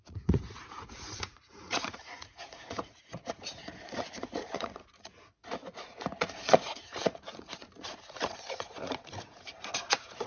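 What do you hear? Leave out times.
Cardboard and paper packaging being handled: a paper sleeve slid off a coiled power cable and the cable lifted out of its cardboard holder, with irregular scraping, rustling and small knocks.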